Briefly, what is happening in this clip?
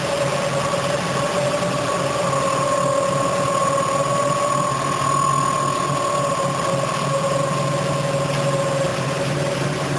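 Konfor automatic carpet-washing machine running, its motor and scrubbing brush head giving a loud, steady hum with a few held tones as a rug is washed.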